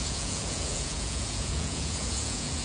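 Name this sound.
pressure washer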